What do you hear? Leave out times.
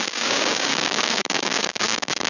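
Toothpick FPV drone's small brushless motors and propellers buzzing loudly over heavy hiss in flight, the pitch shifting with throttle.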